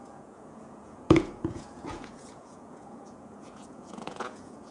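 Hands handling a small cardboard product box on a table. A sharp knock comes a little over a second in, followed by lighter taps and clicks as the box is gripped and turned.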